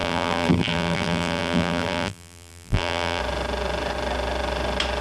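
Steady low hum with a few sharp clicks. About two seconds in, the sound drops out to near silence for about half a second where the home-video recording cuts between shots, and it comes back with a click.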